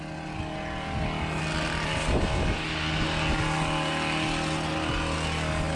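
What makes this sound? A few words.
engine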